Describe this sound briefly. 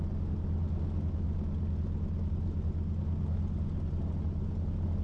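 AT-6 Texan's nine-cylinder Pratt & Whitney R-1340 radial engine running at taxi power, heard from inside the open cockpit as a steady low drone.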